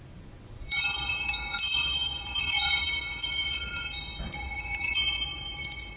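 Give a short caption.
Metal wind chimes.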